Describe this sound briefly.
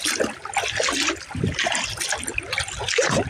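Water splashing and trickling around a Pelican Argo 100XR kayak as it is paddled, with irregular drips and small slaps of water against the hull.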